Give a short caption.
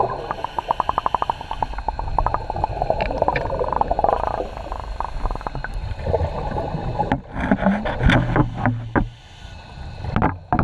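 Underwater scuba breathing.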